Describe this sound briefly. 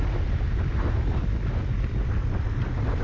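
Suzuki GSX-R150's single-cylinder engine running on the move, under steady wind and road noise, amid surrounding motorbike and car traffic.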